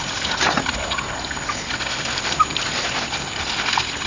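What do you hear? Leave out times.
A cleaver slicing through a ripe jackfruit's rind and flesh: irregular cutting and scraping sounds.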